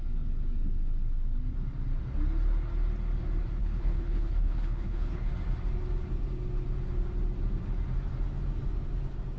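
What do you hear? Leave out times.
Diesel engine of a grab lorry heard from inside the cab: idling.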